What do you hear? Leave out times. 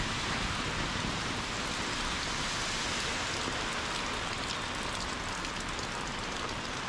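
Heavy rain pouring down on a city street, a steady, even hiss of falling water.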